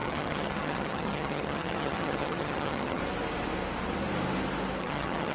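Off-road vehicle moving down a steep rock slope: a steady low engine drone under constant wind and rumble on the onboard microphone.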